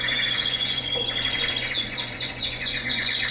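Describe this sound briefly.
Caged canaries singing: fast rolling trills and runs of rapid repeated chirps, with a few short held whistled notes, over a low steady hum.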